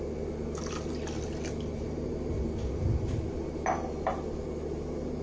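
Milk poured from a glass measuring jug into a glass mixing bowl of batter: soft pouring and splashing, then two light glass clinks about three and a half seconds in, over a steady low hum.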